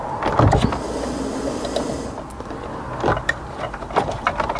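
Plastic wiring connectors on the back of a car head unit clicking and rattling as a connector's tab is pushed in and the plug is pulled off, with cable harness rustling. The sound is a series of short, sharp clicks and knocks, with a brief rustle about a second in.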